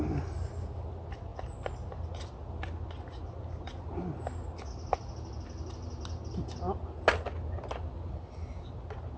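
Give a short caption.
A plastic spork stirring pasta in a steel camping pot, with scattered clinks and scrapes against the metal over a steady low rumble.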